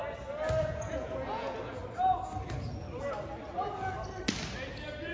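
Volleyball struck by hand several times in a gym, sharp smacks about half a second in and a louder one near the end, under players' calls and spectators' voices echoing in the hall.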